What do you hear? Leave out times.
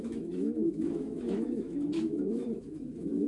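Racing pigeons cooing in the loft, many birds at once in a continuous overlapping chorus of low, rolling coos, with a few faint clicks.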